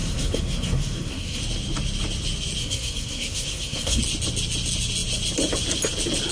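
Insects chirring steadily, a fast pulsing high buzz, with a few faint metallic clicks and knocks, the sharpest about two-thirds of the way in.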